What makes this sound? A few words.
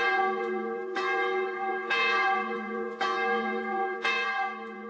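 church bell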